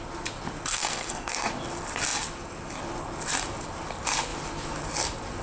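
Crunching of a crispy fried cracker (kerupuk) being bitten and chewed close to the microphone: a loud crunch about half a second in, then about six more crunches, roughly one a second.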